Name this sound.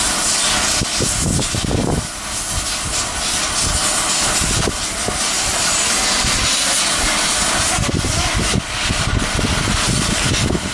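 wind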